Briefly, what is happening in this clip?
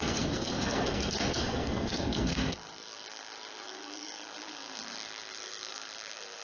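Grooming scissors snipping through a cat's long fur, many quick sharp snips.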